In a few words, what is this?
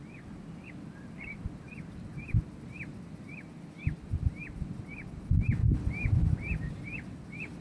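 bird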